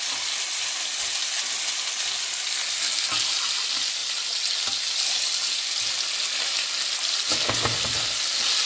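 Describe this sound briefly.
Strips of beef steak sizzling steadily as they sear in a frying pan, with metal tongs knocking and scraping against the pan as the pieces are turned.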